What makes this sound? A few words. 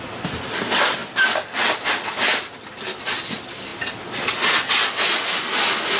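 cardboard box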